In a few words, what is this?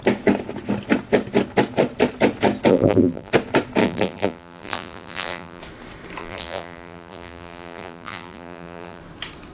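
kitchen taps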